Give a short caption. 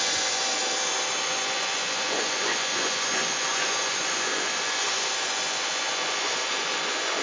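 Pressure washer running and spraying water over a car body to rinse the soap off: a steady hiss over a constant motor whine.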